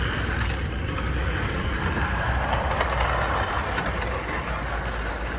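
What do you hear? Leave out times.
OO-gauge model train, the LMS Crab Class locomotive hauling coaches, running along the track.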